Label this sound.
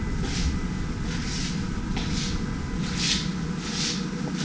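footsteps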